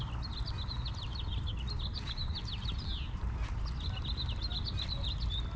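A small songbird singing rapid chattering trills of short, quick, downward-sliding chirps, one long phrase and then a shorter one after a brief pause, over a low steady background rumble.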